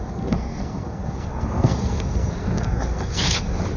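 Handling noise: a sleeve rustling and scraping close to the microphone over a low wind rumble, with a few faint clicks and a brief louder rustle about three and a half seconds in.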